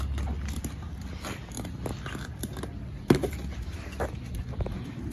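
A dog's claws tapping and scuffing on paving slabs as it scampers about playing with a balloon, with scattered light knocks and one sharp knock about three seconds in.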